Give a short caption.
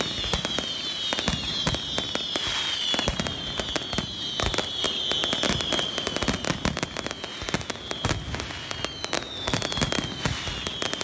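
Pirotecnia Ferrández aerial fireworks display: shells launching and bursting in rapid, continuous succession, a steady barrage of bangs and crackling, with repeated whistles that fall in pitch.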